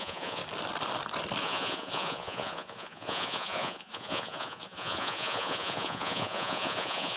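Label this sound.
cellophane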